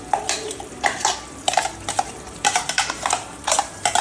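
Stainless steel mixer-grinder jar clinking and scraping against the rim of a steel cooking pot as paste is tipped and knocked out of it: an irregular run of about fifteen sharp metallic clinks with a short ring.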